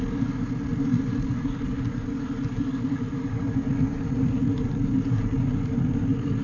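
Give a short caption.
Ride-on backyard railway train running along its track: a steady low rumble of wheels on rail under a steady hum.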